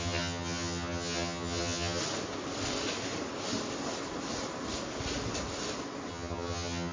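Spatula stirring drumstick leaves and walnuts in a steel pot on an induction cooktop: a steady hiss of cooking with irregular scraping strokes, and a short knock near the end.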